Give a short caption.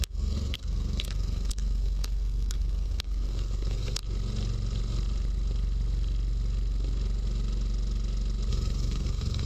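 Inflatable hovercraft's engine and lift/thrust fan running steadily as it glides over snow, with its rubber skirt sliding over the surface.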